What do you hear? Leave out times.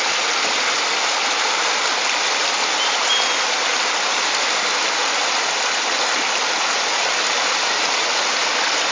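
Shallow rocky stream rushing over and around boulders in small rapids: a steady, even rush of churning water.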